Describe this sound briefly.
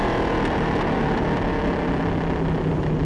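Vintage dirt late model race car's V8 engine at race pace, heard close from the car. The revs drop off going into the turns and climb again down the straights.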